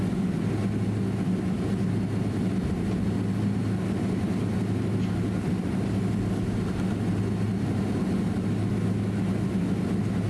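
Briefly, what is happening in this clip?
Steady low cabin rumble inside a Boeing 767-300 taxiing, its jet engines at low thrust.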